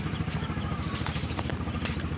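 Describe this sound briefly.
Engine of a passing river boat running steadily, a low even drone, with a few light clicks over it.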